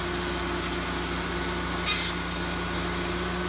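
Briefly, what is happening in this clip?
Wood-Mizer LT35 portable band sawmill running and sawing a reclaimed chestnut barn log.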